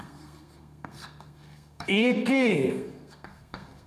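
Chalk writing on a chalkboard: short, faint scratching strokes and taps as a line of script is written. A man's voice breaks in for about a second midway.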